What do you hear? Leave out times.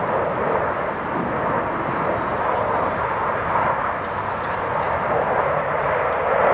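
Four USAF Thunderbirds F-16 Fighting Falcons in diamond formation flying over.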